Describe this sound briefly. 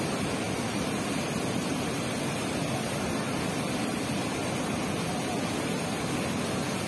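Water rushing out of a barrage's sluice gate, a steady, loud churning of whitewater that does not change.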